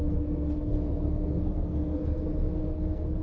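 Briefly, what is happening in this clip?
Cabin noise of a MAZ-105.065 city bus cruising at a steady speed: low engine and road rumble with a steady whining tone over it.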